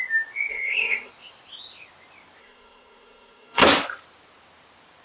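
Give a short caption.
A single sharp crack from a .22 air rifle shot.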